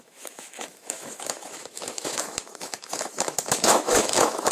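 Crinkling and crackling of treat packaging being handled close to the microphone, growing louder and busier about halfway through.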